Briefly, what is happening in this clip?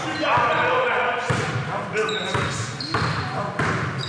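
Basketball bouncing and players' feet striking the floor during a game in a large gym, with many sharp impacts, and players' voices calling out across the court.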